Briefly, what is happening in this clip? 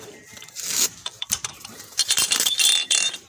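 Scattered metallic clinks and rattling.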